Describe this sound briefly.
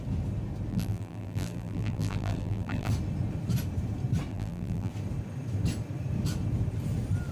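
Passenger train coaches running along the track, heard from the doorway of a moving coach: a steady low rumble with frequent irregular clacks and knocks as the wheels pass over the track.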